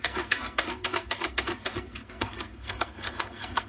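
Hand whisk beating Yorkshire pudding batter in a plastic jug: rapid, regular clicking taps of the whisk against the jug, several a second, growing fainter and sparser in the second half as the batter turns smooth.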